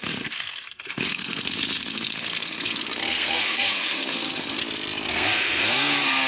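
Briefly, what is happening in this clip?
Tatra Garden MS 215 two-stroke petrol chainsaw pull-started. It fires in a few short sputters.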